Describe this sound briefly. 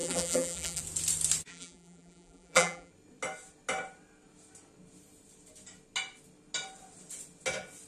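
Sautéed drumstick leaves and green chilies sizzling in ghee in a frying pan, with many small knocks and scrapes of a spatula and spoon working through them.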